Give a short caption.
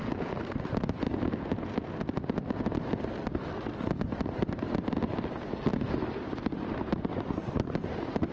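Many fireworks going off at once: a steady barrage of overlapping bangs and crackles with no let-up.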